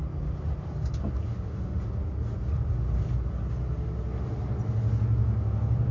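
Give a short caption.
Bus engine and road noise heard from inside the passenger cabin: a steady low rumble.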